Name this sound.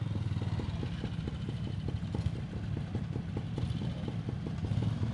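motorcycle engine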